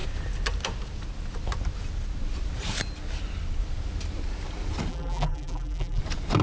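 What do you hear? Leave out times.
Scattered metallic clicks and knocks from parts and tools being handled in a car's engine bay while a new timing belt tensioner pulley is fitted.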